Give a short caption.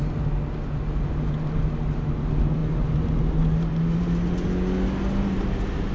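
Car engine and tyre noise heard from inside the cabin while driving, the engine note rising and falling a little with speed.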